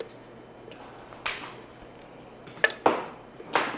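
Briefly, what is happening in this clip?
Small hand-handling noises as vitamin E softgel capsules are squeezed open over a plastic blender jar: scattered light clicks and taps.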